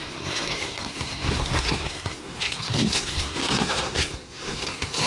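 Bubble wrap crinkling and rustling as it is handled and pulled open by hand, in irregular bursts that get louder a few seconds in and again near the end.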